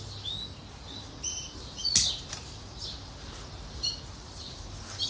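Small birds chirping nearby: short, high chirps repeated every second or so, with one sharp click about two seconds in.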